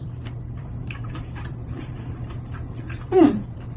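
A woman chewing a mouthful of grilled chive-stuffed squid, with small wet mouth clicks over a steady low hum. About three seconds in comes one short vocal sound of delight that falls steeply in pitch.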